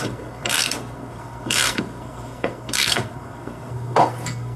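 Ratchet wrench snugging bolts down into nylock nuts: short ratcheting strokes that come further apart and then stop, followed by a single sharp metallic clank about four seconds in.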